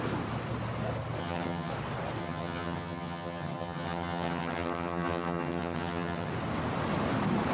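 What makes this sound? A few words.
ocean waves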